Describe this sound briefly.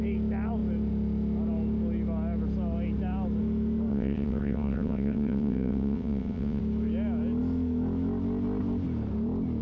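Can-Am Outlander 850 XMR's Rotax V-twin engine running at speed under a rider, fitted with a new CVTech clutch kit.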